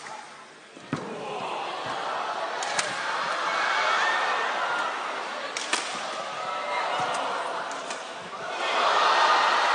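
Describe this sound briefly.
Badminton rally: sharp knocks of rackets hitting the shuttlecock.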